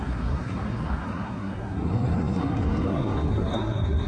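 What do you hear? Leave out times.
Busy town-street ambience: a steady rumble of road traffic with people's voices in the background.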